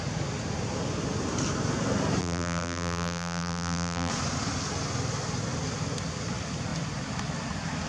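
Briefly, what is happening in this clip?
Outdoor background noise with road vehicles passing.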